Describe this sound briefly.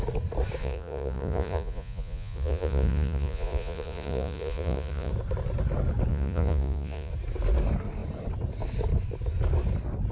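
Wind buffeting the microphone of a camera riding on a BMX bike over a dirt track, a loud rumble that swells and dips as the bike speeds over the rollers.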